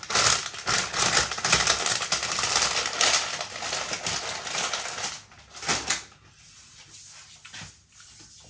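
Lorenz Crunchips potato crisps being chewed: a dense run of rapid crackling crunches for about six seconds, a short burst of crunching, then fainter scattered crunches near the end.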